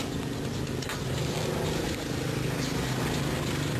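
An engine running steadily at idle, typical of a motor vehicle or small engine, with a couple of light clicks about a second apart near the start.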